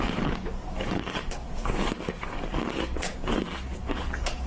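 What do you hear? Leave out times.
Green matcha ice cookies being bitten and chewed: a dense, unbroken run of sharp, crackly crunches as the ice breaks between the teeth.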